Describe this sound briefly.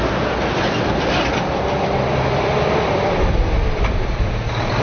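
Heavy semi-trailer trucks passing close by on rough asphalt, their engines and tyres making a loud, steady rumble.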